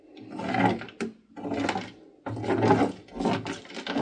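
Thick slime being stirred and scraped around a tray with a silicone spatula, in a run of separate strokes about one a second.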